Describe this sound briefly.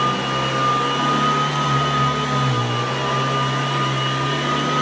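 Vintage upright bag vacuum cleaner running with a steady high motor whine as it is pushed back and forth over carpet.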